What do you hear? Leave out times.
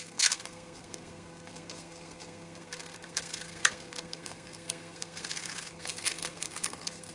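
Plastic packing tape being picked at and peeled off a cardboard parcel.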